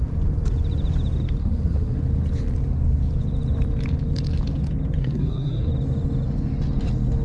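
Steady low engine-like rumble of an idling motor, with scattered faint clicks.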